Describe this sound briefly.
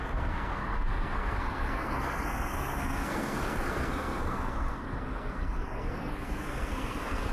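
City street traffic: a steady rush of passing cars.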